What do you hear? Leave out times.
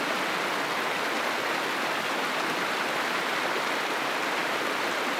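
Mountain stream running over rocks.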